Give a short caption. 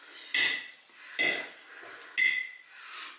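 Metal fork and spoon clinking against a ceramic plate while spaghetti is twirled.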